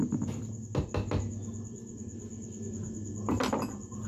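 Small metal tools and spinning-reel parts clicking and tapping on a workbench: three quick sharp clicks about a second in, and another short cluster of clicks about three and a half seconds in.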